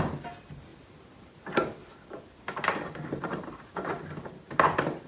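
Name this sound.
pipe clamp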